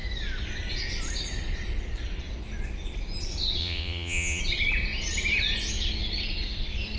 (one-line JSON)
{"title": "Bratislava, Slovakia - Evening birdsongs in Little Carpathians forest", "date": "2022-05-08 19:10:00", "description": "Part of bird evening chorus in forest (deciduous| in Small Carpathian mountains near Bratislava.", "latitude": "48.21", "longitude": "17.09", "altitude": "374", "timezone": "Europe/Bratislava"}